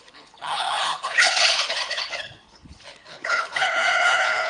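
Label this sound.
rooster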